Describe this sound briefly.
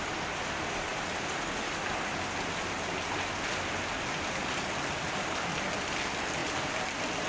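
Steady rain falling on pavement and standing water, with a few sharp taps of drops now and then.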